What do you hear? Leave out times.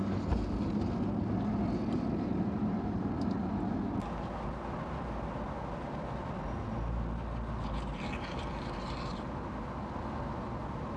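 Car cabin noise while driving: steady engine and road noise heard from inside the car.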